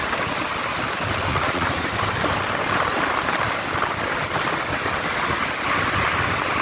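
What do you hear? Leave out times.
Steady rush of wind buffeting the microphone of a motorcycle riding at highway speed, with road and engine noise blended in beneath it.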